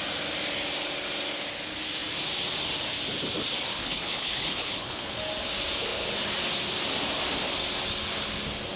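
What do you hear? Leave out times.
Pressure-washer jet spraying steadily onto a car's bodywork, rinsing off mud and road grime: a continuous hiss of water with a faint steady hum underneath.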